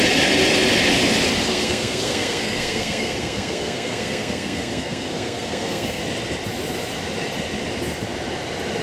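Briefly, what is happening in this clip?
An EF81 electric locomotive and a long rake of E26 Cassiopeia sleeper carriages passing close by: a loud rumble with the clickety-clack of wheels over the rail joints.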